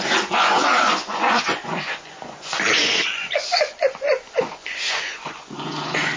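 A Bichon and a Schnauzer play-fighting: growling, with a quick run of about six short yips about halfway through and a low growl near the end.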